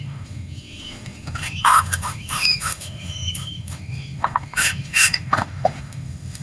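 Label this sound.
sandpaper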